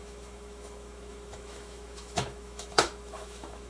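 Plastic food-container lid being pressed down and snapped onto its tub: a few small ticks, then two sharp clicks about two and a half and three seconds in, the second the louder, over a steady faint hum.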